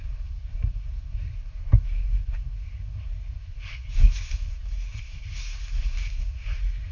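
Steady low rumble of wind and handling noise on a GoPro held on a selfie pole, with a few sharp knocks. About halfway through come a couple of seconds of scuffing footsteps on gravel and rock.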